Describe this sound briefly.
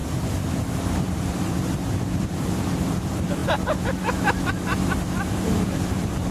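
Motorboat engine running steadily under load while towing a water-skier, with wind buffeting the microphone and water rushing past the hull.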